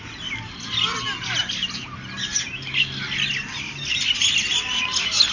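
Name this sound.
birds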